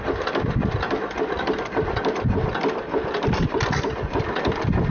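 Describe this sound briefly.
Hercules Economy hit-and-miss gas engine running, with irregular low firing thumps and gaps between them as it coasts on its flywheels, and a few sharp clicks.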